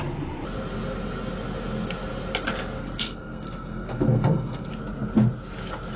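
Small sharp clicks from a plastic mouthwash bottle and its cap, then Listerine mouthwash being swished around in a closed mouth, with a few loud swishes near the end.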